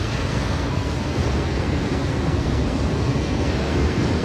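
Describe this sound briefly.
Norfolk Southern intermodal freight train rolling past in a steady rumble, with the clatter of wheels over the rail joints.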